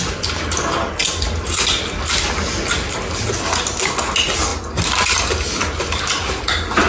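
People eating at a table: irregular small clicks and taps of chewing and of food being picked off grilled skewers, over a low steady hum.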